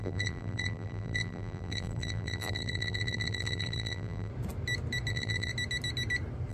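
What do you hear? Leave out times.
A multimeter's built-in buzzer beeping as its non-contact voltage detector senses a live cable.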